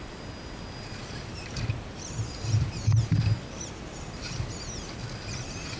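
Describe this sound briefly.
Vaterra Ascender RC rock crawler climbing rock: faint whine of its electric drivetrain with knocks, clicks and scrapes of the tyres and chassis on the rock.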